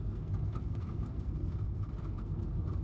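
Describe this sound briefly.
Steady low rumble of a Ford Transit 250 van on the move: engine and road noise.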